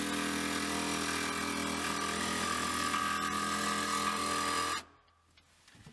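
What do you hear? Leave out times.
Worx jigsaw cutting a hole through solid fiberglass, running steadily.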